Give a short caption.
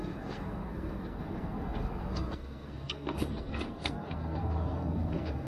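A motor vehicle engine running steadily in the background.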